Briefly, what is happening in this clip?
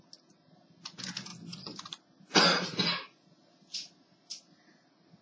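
Handling noise of a laptop and its loose keyboard being picked up and set down on a desk.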